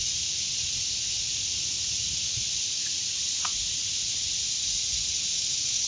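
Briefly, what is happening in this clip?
Dense insect chorus from summer woodland.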